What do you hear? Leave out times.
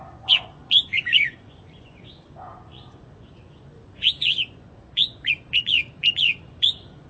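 Red-whiskered bulbul calling in quick runs of short, sharp, downward-slurred chirps, the flock call of the bird.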